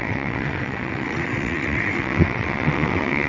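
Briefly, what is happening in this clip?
Steady outdoor noise from wind buffeting a handheld phone's microphone during a walk.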